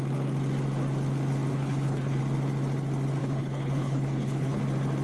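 Steady drone of a news helicopter in flight, heard from inside the cabin: an unbroken low hum over a constant hiss.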